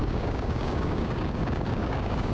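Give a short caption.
Rental kart engine running flat out on track, heard from an onboard camera with wind rushing over the microphone. The engine note rises and falls slowly through the corners and straights.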